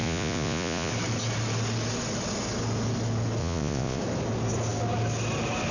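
SEPTA electric multiple-unit commuter train passing close by, with a steady low hum and the rush of its wheels on the rails.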